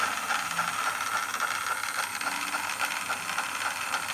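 UNISEF Z-10 stereo cassette player's tape mechanism running with a steady whir of gears, as in fast-wind of the cassette.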